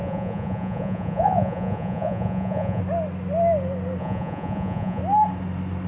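A baby cooing: a string of short 'ooh' sounds, each rising and falling in pitch, with the loudest about one and a half seconds in and another longer one near the end, over a steady low hum.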